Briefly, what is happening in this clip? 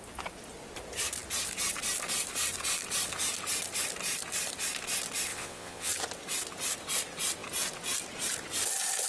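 Water jetting from a garden-hose spray nozzle and splattering onto a muddy ATV's bodywork and tyres, a loud steady hiss.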